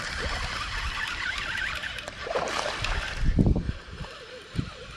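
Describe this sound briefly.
Baitcasting reel and line in use on a fishing rod.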